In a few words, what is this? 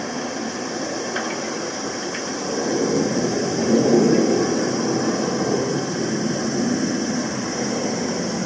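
jet airliner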